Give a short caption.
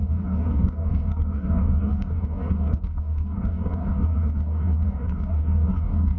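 Steady low rumble of wind buffeting and road vibration picked up by a camera mounted on a racing bicycle at speed.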